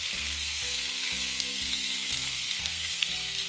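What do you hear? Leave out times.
Pork.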